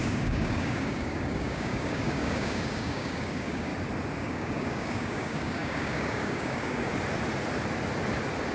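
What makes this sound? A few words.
ocean waves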